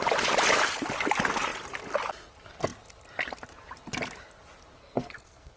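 Legs in waders sloshing through shallow muddy water for about two seconds, then about five separate short splashes and squelches.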